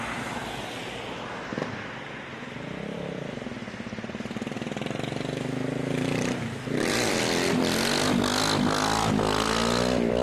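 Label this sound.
motorcycle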